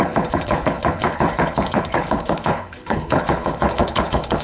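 Chef's knife slicing green Cheongyang chili peppers on a plastic cutting board: a quick, even run of knife strokes, about five a second, each hitting the board, with a brief pause a little past halfway.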